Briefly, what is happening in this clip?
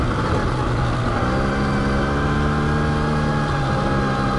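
Polaris 400 4x4 ATV engine running under way on a trail, its pitch following the throttle.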